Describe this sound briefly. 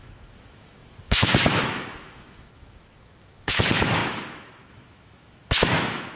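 Full-auto rifle fire from a light automatic weapon.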